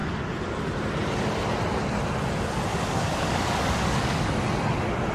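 Boeing 787 jetliner on final approach with its landing gear down. Its engines give a steady rushing roar that grows gradually louder as the aircraft approaches.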